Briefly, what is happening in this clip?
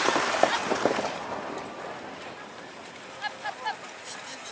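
A pair of ponies pulling a sleigh over snow.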